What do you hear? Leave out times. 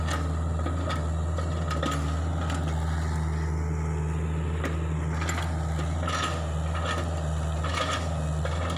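Hitachi Zaxis 48U mini excavator's diesel engine running steadily as it digs.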